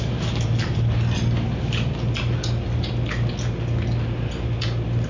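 Scattered soft wet clicks and squishes of whole roast pig (lechon) being pulled apart by hand and eaten, over a low steady hum.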